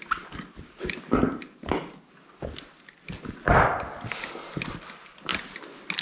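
Loose slate knocking and clattering: a run of sharp clicks and thuds, with one loud thud about three and a half seconds in that rings on briefly.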